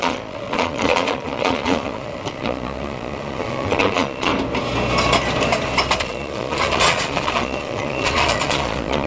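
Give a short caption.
Link-Belt hydraulic excavator running steadily while its bucket tears into a house, with repeated cracking and crunching of splintering wood and breaking debris.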